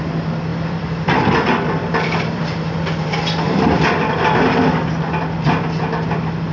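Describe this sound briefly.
Hitachi 350-based Kiesel KMC 400 high-reach demolition excavator running steadily, its Isuzu six-cylinder diesel humming, while its demolition grab breaks down a masonry wall.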